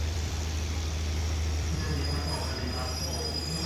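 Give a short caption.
Passenger train coaches rolling past along the platform: a steady low hum and rumble of the moving train.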